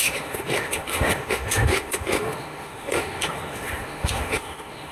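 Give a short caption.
Close-up eating sounds of someone eating rice by hand: chewing, lip smacks and fingers working rice on a plate. These come as a series of short, irregular clicks and smacks.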